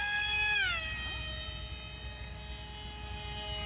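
Electric motor of a radio-controlled Su-30 model jet whining in flight. Its pitch drops about a second in as the throttle is eased back for landing, and it then runs steady at the lower pitch.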